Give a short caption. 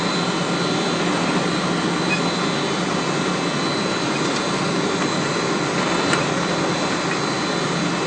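Cabin noise inside a Boeing 777-200 taxiing: the steady hum of its Rolls-Royce Trent engines at low power with a thin high whine, over a low rumble from the wheels rolling on the taxiway. A few faint clicks.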